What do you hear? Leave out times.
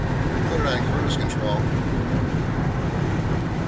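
Steady road noise inside a car cruising at highway speed: a low rumble of tyres on pavement and the engine.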